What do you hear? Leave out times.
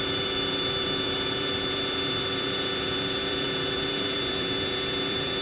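Haas CNC mill cutting a mill-turn operation, with a steady, high-pitched spindle whine.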